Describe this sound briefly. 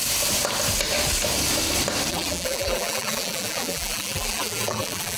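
Diced chicken and spice paste sizzling in hot oil in a wok, stir-fried with a metal spatula that scrapes and clicks against the pan now and then. The sizzle is a steady hiss.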